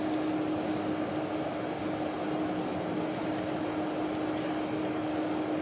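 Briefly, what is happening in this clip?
Inside the cabin of a Boeing 747-400 during taxi: the steady rushing hum of its GE CF6-80C2B1F turbofans at taxi power, mixed with cabin air, with one steady low drone running under it.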